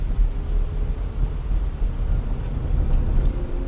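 Low, steady rumble of a car's engine and tyres heard from inside the cabin as the car pulls away from a standstill and picks up speed.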